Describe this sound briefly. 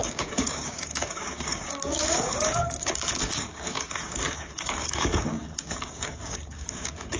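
Crinkling and rustling of confetti, paper bits and fluff as a hand rummages through a vacuum's clear plastic dust bin, clearing a clog. The sound comes in irregular bursts, with no motor running.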